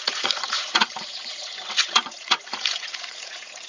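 Hands working a radish plant out of a small plastic pot of potting soil: a low crackling rustle of soil, with three sharp clicks, one about a second in and two close together a little after two seconds.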